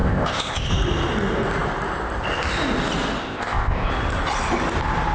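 Table tennis rally: a few sharp clicks of the ball struck with paddles and bouncing on the table, over a steady hall noise.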